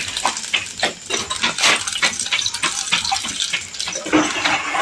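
Water poured from a steel mug into an aluminium cooking pot on a gas stove, splashing with many irregular small clicks and crackles.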